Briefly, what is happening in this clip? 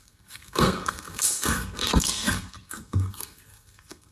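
Hands squeezing, pressing and stretching thick green slime in a glass bowl, making bursts of quick sticky clicks and squelches, with short silent pauses between the handfuls.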